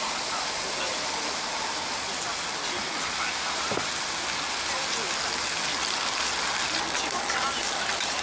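Onions sizzling on a grill pan over a portable gas stove, a steady hiss, with a few light clicks of wooden chopsticks against the pan near the end.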